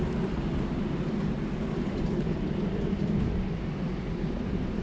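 Steady low rumble of road traffic, easing off slightly toward the end.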